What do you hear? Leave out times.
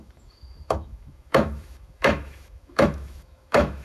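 Heavy blows on a wooden timber-frame girt, driving its tenon home into the post's mortise.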